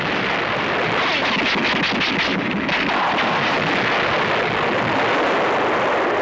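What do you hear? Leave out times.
Newsreel battle soundtrack: continuous artillery fire and shell explosions with gunfire, a dense, unbroken rumble.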